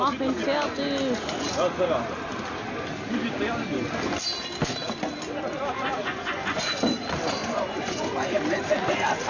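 Armoured full-contact sword fighting: swords striking shields and steel plate armour in irregular metallic clangs and knocks, the sharpest about halfway through. Indistinct voices of a watching crowd chatter throughout.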